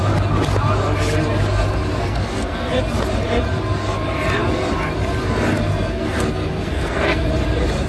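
Shop ambience: a steady low hum under indistinct voices, with a few sharp clicks or knocks, one near the start and one near the end.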